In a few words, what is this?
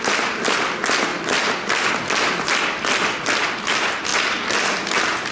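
audience applause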